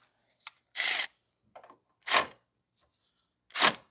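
Ratchet wrench tightening the new horn's mounting nut: three short bursts of ratchet clicking about a second and a half apart, with a few faint ticks between.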